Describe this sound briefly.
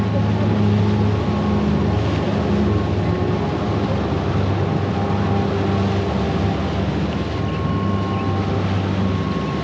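Triple outboard motors running at speed, a steady low drone over the rush of wake water and wind.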